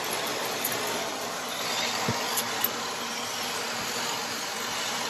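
Bissell vacuum cleaner running steadily on stair carpet, an even whooshing hiss with a few sharp clicks scattered through it.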